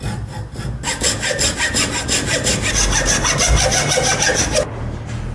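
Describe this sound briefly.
Wooden hammer handle, clamped in a bench vise, being worked by hand with an abrasive.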